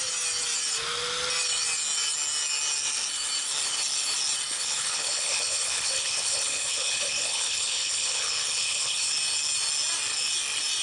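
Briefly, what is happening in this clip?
Electric angle grinder grinding the edge of a steel billhook blade held in a vice: a loud, steady, high-pitched grinding hiss, with the motor's note wavering slightly as the disc is pressed into the metal.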